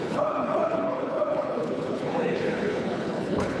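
Indistinct voices echoing in a large sports hall, with one drawn-out voice in the first half and a knock near the end.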